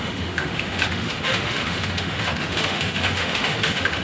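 Crinkly plastic chip packets being handled and torn open, with irregular crackles and rustles over a faint low hum.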